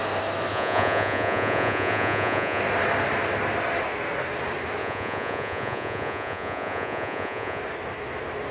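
JR Shikoku 2700 series diesel multiple unit running past on the rails, its engine and wheel noise slowly fading.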